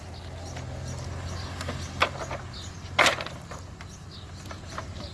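An engine running with a steady low hum, with two sharp knocks about two and three seconds in, the second one louder.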